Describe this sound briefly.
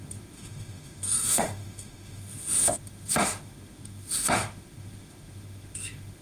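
Chef's knife cutting garlic cloves on a bamboo cutting board.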